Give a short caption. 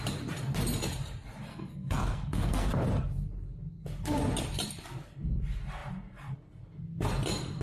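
Boxing gloves punching a leather Fairtex heavy bag: repeated dull thuds in quick combinations of two or three, with short pauses between them.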